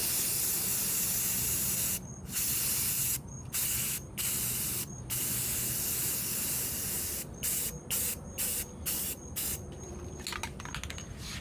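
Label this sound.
spray paint can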